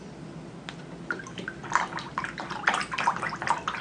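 Paintbrush swished in a jar of rinse water, a run of small irregular splashes and clinks against the jar starting about half a second in: the brush being cleaned of water-mixable oil paint between colours.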